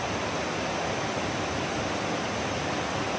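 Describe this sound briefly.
Waterfall pouring into a pool: a steady, unbroken rush of falling water.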